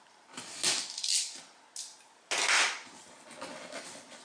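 A small knife slicing through the packing tape and cardboard of a box, heard as a few short scraping strokes; the longest and loudest comes a little past halfway, followed by softer cardboard rustling.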